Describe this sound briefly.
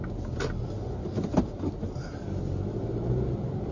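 Car cabin noise while driving slowly: steady engine and tyre rumble.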